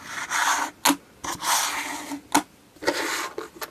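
Silver coins being slid and stacked by hand on a surface: three stretches of scraping, with two sharp clicks of coin on coin about one second and two and a half seconds in.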